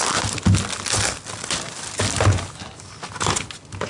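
Plastic shrink wrap on a Topps baseball card hobby box crinkling and tearing as it is stripped off, in several short separate bursts, while the cardboard box is opened.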